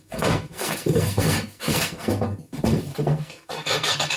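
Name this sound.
metal parts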